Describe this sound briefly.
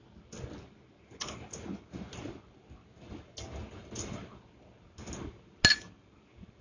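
Dried red chillies being split and deseeded with a knife over a glass bowl: scattered light, dry crackles of the brittle chilli skins and seeds falling into the bowl.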